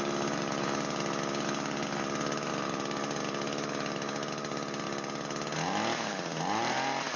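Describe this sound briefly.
Echo string trimmer's two-stroke engine, pull-started with its fuel tank vent removed to test whether a clogged vent was choking it out. It catches at once and runs steadily.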